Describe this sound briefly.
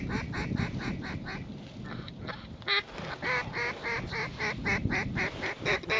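Ducks and geese quacking and honking in long runs of rapid short notes.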